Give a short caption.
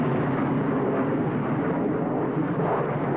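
Concorde's four Olympus 593 turbojets running loud and steady as the airliner climbs and banks away overhead.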